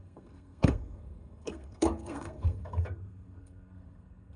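A pickup truck's cab door slams shut about half a second in, then a metal storage box's latch and lid clunk and rattle as it is opened. A steady low hum runs underneath.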